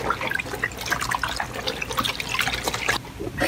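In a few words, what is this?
wet cloth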